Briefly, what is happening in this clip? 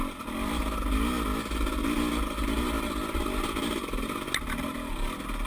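Dirt bike engine running as the bike is ridden over rough trail, its revs rising and falling.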